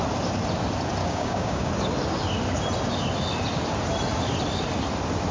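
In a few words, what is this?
ambience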